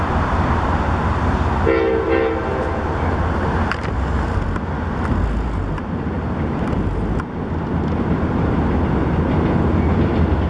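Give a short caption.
Amtrak Empire Service passenger train rolling across a steel swing bridge, with a steady rumble of wheels on rail.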